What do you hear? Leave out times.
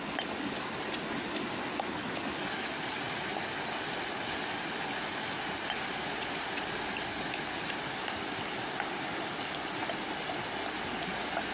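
A rushing stream running steadily, with scattered sharp knocks of a stone pestle pounding chilies and tomato in a stone mortar.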